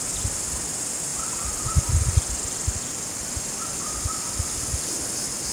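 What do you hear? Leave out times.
Steady high-pitched drone of forest insects.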